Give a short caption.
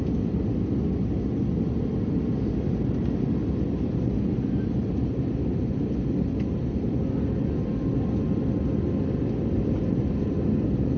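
Steady low drone of a passenger jet's engines and rushing air, heard from inside the cabin.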